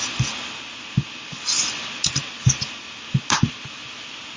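Computer keyboard keys and mouse button clicks, a few separate sharp clicks at uneven intervals, the loudest about three-quarters of the way through.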